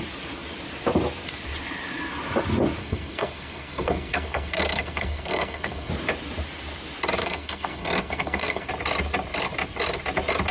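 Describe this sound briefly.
Hand ratchet wrench clicking in quick runs as it turns bolts.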